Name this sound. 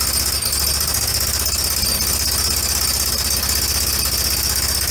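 tractor engine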